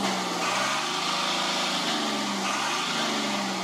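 Diesel engine of an oil tanker truck running, its speed dipping and rising twice as the accelerator is pressed and let go for an exhaust smoke check.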